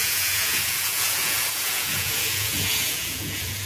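Blended vegetable purée poured into hot oil and whole spices in a frying pan, hissing and sizzling hard as it hits the oil. The hiss slowly dies down as the pan fills.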